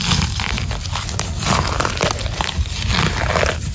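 Dry leaf litter rustling and crackling as it is brushed aside by hand around termite mushrooms, with several sharp cracks, the loudest about two seconds in.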